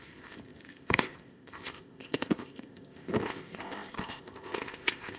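A cardboard box being handled: scattered clicks, taps and rustles, with one sharp knock about half a second in.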